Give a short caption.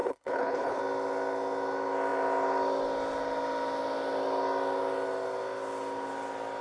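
Pressure washer running steadily, a motor hum with several fixed tones over the hiss of the water jet spraying a foam-covered car.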